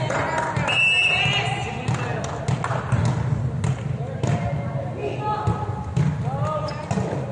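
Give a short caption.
A volleyball being struck and bouncing on an indoor court floor in a large gym hall, with repeated sharp hits.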